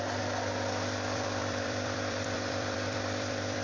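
Aquarium internal filter pump running with a steady hum and an even hiss of air bubbling through the water, its air-line tap just closed.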